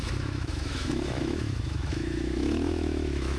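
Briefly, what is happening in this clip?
KTM SX-F Factory Edition four-stroke single-cylinder motocross engine being ridden hard.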